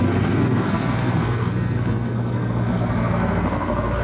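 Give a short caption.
Heritage trains passing beneath a bridge.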